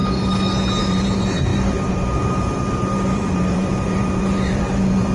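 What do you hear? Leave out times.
Comeng electric train standing at the platform, giving a steady low hum that pulses slightly, with a thin steady high whine.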